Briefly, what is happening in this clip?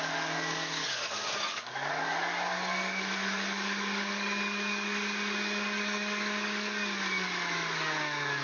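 Hamilton Beach Big Mouth juice extractor switched on and shredding apple and lemon pieces.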